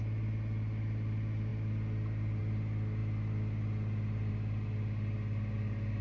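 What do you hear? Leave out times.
John Deere 8330 tractor's six-cylinder diesel engine running steadily at full throttle, heard from inside the cab, while the transmission calibration sits at its stabilizing step.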